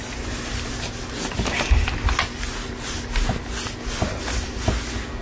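Rubber-spiked pet grooming glove rubbing through a dog's coat: faint, soft rustling strokes with a few light clicks and knocks in the second half.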